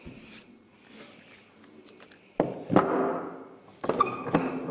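A wooden-bodied hand plane shaving a square timber blank: two strokes, about two and a half and four seconds in, each starting sharply and lasting about a second.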